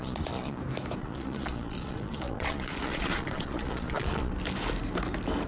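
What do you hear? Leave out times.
Thin plastic wrap crinkling as hands handle it and pull it off a handheld gimbal in its box.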